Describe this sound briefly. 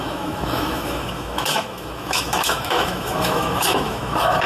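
Metal spoon clicking and scraping against a thin plastic tray while stirring chicken livers in their marinade.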